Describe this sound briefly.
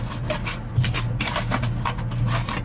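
Rustling, crinkling and small clicks of an antigen self-test kit's plastic wrappers, Ziploc bag and cardboard box being handled and packed away, over a steady low hum.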